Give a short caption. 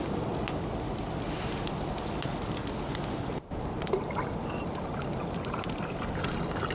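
Open wood campfire crackling, with scattered sharp pops over a steady background wash.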